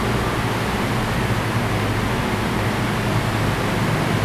Rende 2nd Rd., Bade Dist., Taoyuan City - wind
The wind, typhoon
Zoom H2n MS+XY